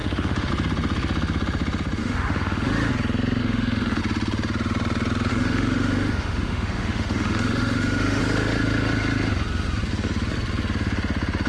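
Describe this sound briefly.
2023 KTM 450 SX-F single-cylinder four-stroke motocross engine running hard, its pitch rising and falling over and over as the rider revs, shifts and rolls off around the track.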